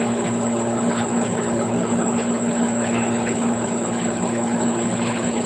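Rack-and-pinion construction hoist (jack-up manlift) running: a steady electric motor hum with a thin high whine above it and a few faint clicks.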